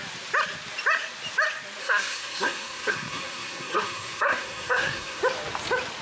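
German Shepherd giving a steady run of short, high-pitched yelping barks, about two a second, each rising then falling in pitch.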